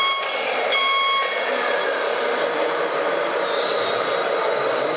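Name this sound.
RC truck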